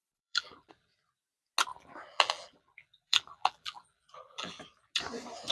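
Close eating sounds: irregular chewing with wet mouth clicks and smacks, starting about half a second in, from someone eating dhido with mustard-green saag.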